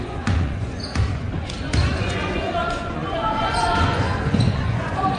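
A basketball being dribbled on a hardwood gym floor, with a few sharp bounces in the first two seconds. Crowd and bench voices chatter throughout.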